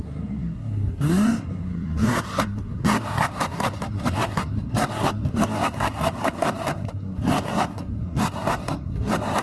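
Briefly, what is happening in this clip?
Naturally aspirated Mercedes M113 V8 in a W124 E500, heard from its twin tailpipes, revved again and again from idle in short throttle blips.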